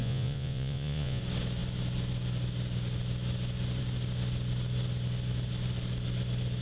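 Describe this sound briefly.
Bellanca Super Viking's piston engine and propeller running at climb power just after takeoff, heard inside the cabin as a loud, steady drone.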